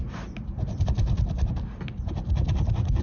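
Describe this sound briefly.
Scratching the coating off a lottery scratch-off ticket: rapid, repeated short scraping strokes across the card, with pauses between runs.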